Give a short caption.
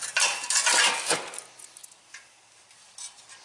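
Metal blower shroud of a small Briggs & Stratton lawn mower engine being worked loose and lifted off.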